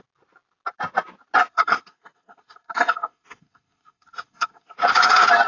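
Clicks and knocks of a metal telescope mount being handled on its tripod head, then a squeaky scraping for about two seconds near the end.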